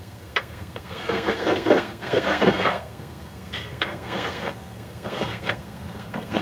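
Hands and arm rubbing and scraping against a window frame and plastic wall, in several bouts after a single click about half a second in.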